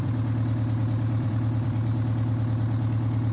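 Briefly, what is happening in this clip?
Detroit Diesel 8V92TA two-stroke turbocharged V8 diesel in a Wanderlodge bus idling steadily with its rear engine hatch open: an even, unchanging low-pitched run with no revving.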